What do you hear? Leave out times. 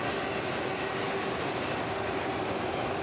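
Freight train of auto-rack cars rolling past close by: the steel wheels clatter steadily over the rail joints.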